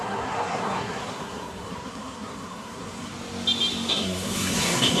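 Roadside motor-vehicle traffic. A passing vehicle's rush fades over the first two seconds, then another engine's hum grows louder from about three seconds in. Two short, high chirps sound near the end.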